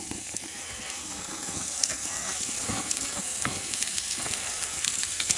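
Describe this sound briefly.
Burger patties sizzling on a gas grill: a steady hiss with many small crackles and pops.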